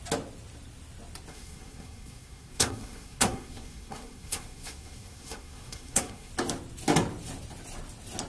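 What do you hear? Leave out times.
Sharp metal clicks, taps and scrapes as a graphics card's steel mounting bracket and its screw are fitted into a PC case's expansion slot and screwed down, irregular throughout.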